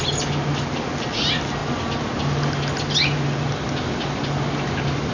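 Songbirds chirping: a few short high calls, one sweeping downward, over a low steady hum that comes and goes.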